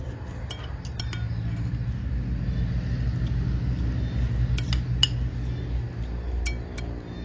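Metal spoon clinking and scraping against a ceramic bowl while eating rice, a few sharp clinks scattered through, over a steady low rumble that swells in the middle.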